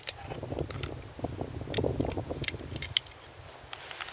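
Brass 10mm cartridges clicking as they are handled and pulled from a plastic cartridge block: a scatter of sharp light clicks with some rustling.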